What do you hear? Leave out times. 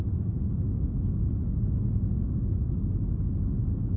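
Cabin noise of an Airbus A340-300 on final approach: the steady low rumble of its four CFM56 engines and the airflow.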